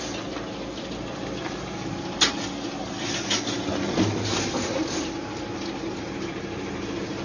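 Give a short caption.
DAF Euro 6 truck's diesel engine running steadily under load as the stuck drive wheel churns in snow and slush.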